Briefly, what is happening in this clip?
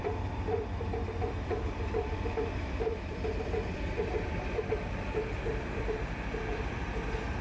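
DE10 diesel-hydraulic locomotive hauling a trolley train slowly past, its engine giving a steady low drone.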